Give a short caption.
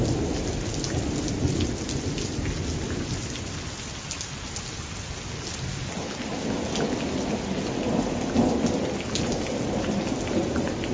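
Thunderstorm: steady rain hiss with repeated rolls of thunder.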